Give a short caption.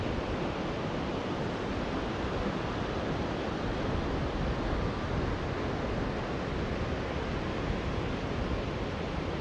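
Rough sea surf breaking and washing into whitewater, an even, unbroken rush of water noise.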